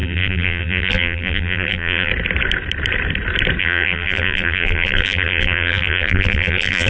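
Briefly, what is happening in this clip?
Mountain bike ridden over a rough dirt track, heard through its mounted camera: a constant dense rattle and knocking of the bike and camera mount over the bumps, with wind rumble on the microphone.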